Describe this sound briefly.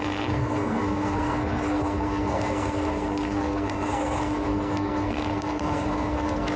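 Steady mechanical hum, a constant low tone over an even hiss, with a few faint clicks.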